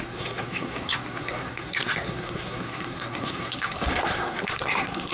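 Close-miked chewing of a mouthful of steak burger: faint, wet mouth clicks and smacks, sparse at first and coming more often about three and a half seconds in.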